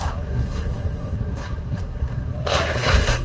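A person's strained breath, a breathy exhale about two and a half seconds in, while heaving on a breaker bar against a stuck brake caliper bolt that does not break free, over a low steady hum.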